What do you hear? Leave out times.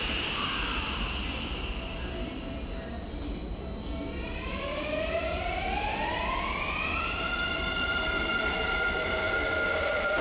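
A Kintetsu 9020 series electric train pulling away from the platform.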